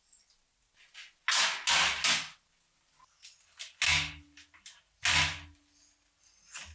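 Wet, rusty metal meat grinder set down and shifted on a metal tray: three quick clanks about one and a half seconds in, then two more knocks a second or so apart, each of the later ones with a short ring.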